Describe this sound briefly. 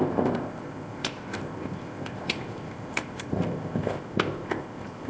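Scattered small clicks and taps of hand tools and tiny metal screws and brackets being picked up and set down on a rubber work mat during phone disassembly.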